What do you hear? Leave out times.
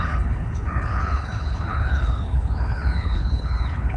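Crows cawing.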